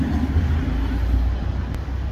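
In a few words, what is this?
vehicle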